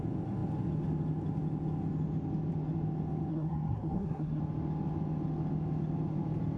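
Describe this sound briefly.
Boeing 777-200ER's jet engines at takeoff power, heard inside the cabin over the wing: loud, steady engine noise with low rumble and several steady tones.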